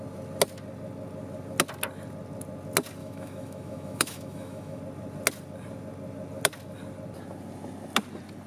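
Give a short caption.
Ford F-250 pickup's engine revving in three or four surges as the truck, stuck in snow, tries and fails to pull free.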